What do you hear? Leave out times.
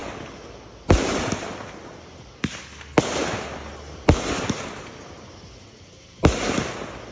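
Consumer aerial fireworks going off in a series of sharp bangs as shots launch and burst.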